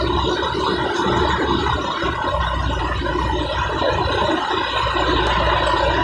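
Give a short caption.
Diesel engine of a container truck running at low speed as the rig rolls slowly, heard from the cab window, with a steady hum and rumble.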